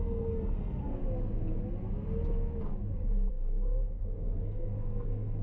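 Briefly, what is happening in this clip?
Wheeled JCB Teleskid skid steer's diesel engine and hydraulics running under load while plowing snow, heard inside the cab.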